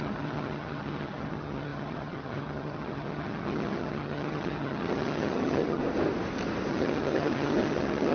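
Wind rushing over the microphone of a camera travelling along a paved road, a steady noise that grows louder about four and a half seconds in.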